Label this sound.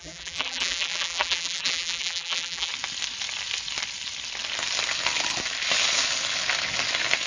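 frying food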